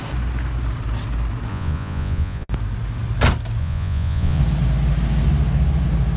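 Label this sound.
jeepney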